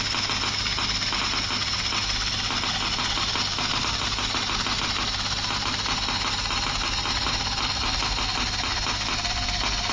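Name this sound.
dental scanner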